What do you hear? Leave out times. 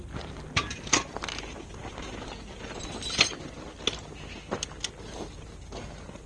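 Scattered metallic clicks and clinks of rescue-strut gear being set against an overturned vehicle, with footsteps on gravel.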